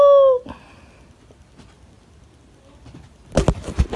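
A person's long held hummed note that ends about half a second in with a slight drop in pitch. Near silence follows, then a few sharp knocks and clicks near the end.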